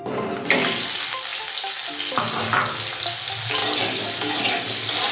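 Boiled potato pieces sizzling in hot oil in a kadai, the hiss and crackle starting as they hit the oil, then stirred with a spatula scraping and clicking against the pan as they shallow-fry to brown lightly.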